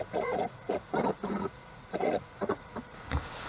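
Stepper motors of an OpenBuilds LEAD 1010 CNC gantry jogging toward its home position. A steady whine cuts off just after the start, then come a series of short chirping moves and clicks, and a dull thump near the end.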